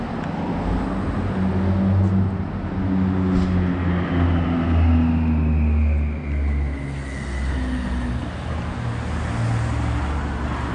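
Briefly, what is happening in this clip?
Road traffic on a town street: car engines running and passing, as a steady low rumble, with one vehicle's whine falling in pitch as it goes by.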